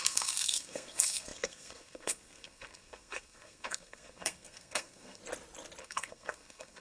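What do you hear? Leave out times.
Mouth-close chewing of a bite of rice wrapped in crisp roasted seaweed (gim) with spicy cockle sauce.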